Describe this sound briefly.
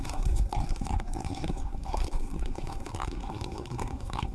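Hot water pouring from a stainless steel pot into a mug over a tea bag, splashing as the mug fills.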